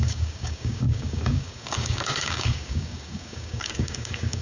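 Low handling thumps as a stack of baseball cards is set down, then a Topps baseball card pack's shiny wrapper crinkling from about one and a half seconds in, growing denser near the end as it starts to be torn open.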